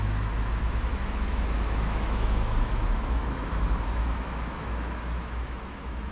wilwerdange, church bells
The church of Wilwerdange stands close to the main street. The sound of the passing by traffic and the 18.00 church bells.
Wilwerdange, Kirchenglocken
Die Kirche von Wilwerdange steht nah an der Hauptstraße. Das Geräusch von vorbeifahrendem Verkehr und die 18.00 Uhr-Glocken.
Wilwerdange, cloches de l'église
L’église de Wilwerdange est située à proximité de la rue principale. Dans le lointain, on entend le trafic qui passe et le carillon de 18h00 de l’église.
Project - Klangraum Our - topographic field recordings, sound objects and social ambiences